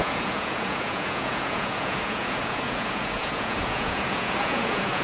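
Steady rain: an even hiss with no rhythm, and a single faint tick about three seconds in.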